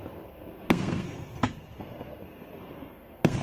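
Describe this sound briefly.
The "Titan" 19-shot firework cake of 1.75-inch shells firing in sequence.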